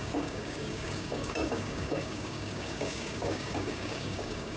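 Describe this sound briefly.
Spatula stirring vegetables in a simmering curry in a non-stick kadai: scattered scrapes and knocks against the pan over a steady sizzle.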